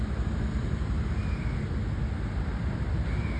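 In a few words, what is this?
bird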